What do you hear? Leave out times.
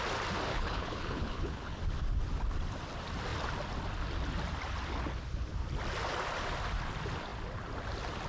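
Small Mediterranean waves washing onto a rocky shore.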